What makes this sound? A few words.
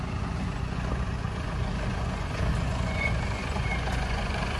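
jeep engine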